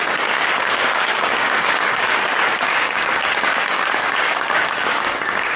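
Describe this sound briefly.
Audience applauding in a hall.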